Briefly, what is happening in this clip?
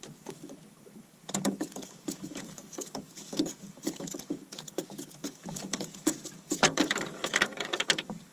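A freshly caught mackerel flapping on the floor of a small aluminium boat.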